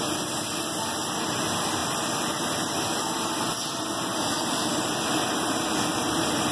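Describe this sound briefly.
Biesse Rover 30 CNC router running steadily as its spindle head machines a wood panel.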